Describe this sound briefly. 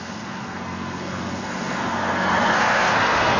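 Steady low motor hum.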